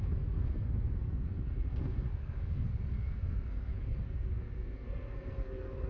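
Motorcycle being ridden on the open road: a steady low rumble of engine and wind noise on the bike-mounted microphone. About two thirds of the way in, a steady engine hum comes through more clearly.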